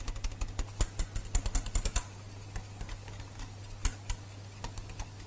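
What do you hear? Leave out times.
Wire whisk clicking rapidly against the sides of a small stainless-steel saucepan, whisking cream as cheese melts into it.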